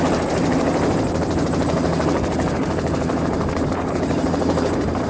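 Bell 206 helicopter running on the ground with its main rotor turning at speed: a steady, even turbine and rotor noise that holds without change.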